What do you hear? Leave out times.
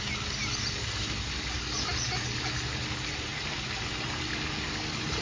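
A few short, faint calls from mallard ducks over a steady low mechanical hum.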